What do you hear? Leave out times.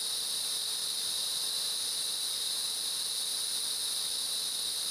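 Large electric motor driving a water booster pump through a MagnaDrive magnetic coupling.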